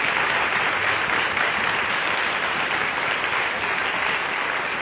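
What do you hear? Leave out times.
Audience applauding steadily.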